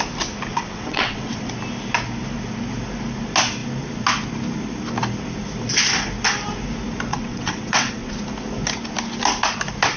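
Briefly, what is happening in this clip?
Sharp, irregular clicks and snaps as the bottom cover of an HP 450 G6 laptop is prised off by hand, its retaining clips letting go one after another.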